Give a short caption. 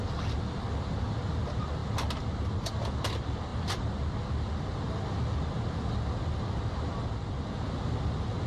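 Steady, loud rush of airflow and engine noise in an Airbus airliner's cockpit in flight during the descent, heaviest in the low rumble.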